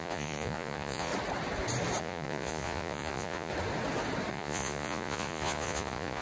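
Shallow stream running steadily over stones, with a few soft crunching footsteps on icy snow.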